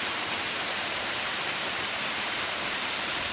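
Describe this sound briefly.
Small waterfall pouring down a rock face and splashing onto the stone below: a steady, even rush of falling water, heard close.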